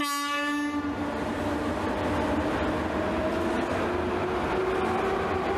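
EP07 electric locomotive sounding its two-tone horn, a short high note then a longer low note, then rolling past slowly with a steady low hum and a whine that rises gradually in pitch as it pulls away with its coaches.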